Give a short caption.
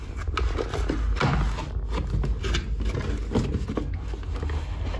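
A cardboard toy box being opened and its cardboard insert slid out: scattered rustling, scraping and clicking of the packaging.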